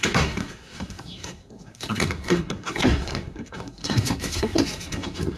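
Plastic door dust shield crinkling and crackling in irregular bursts as it is pulled back by hand from the inner door skin.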